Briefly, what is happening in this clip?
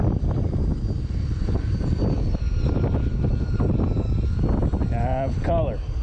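Steady rumble of wind and a running motor while a conventional jigging reel is cranked by hand, with a thin high whine held throughout.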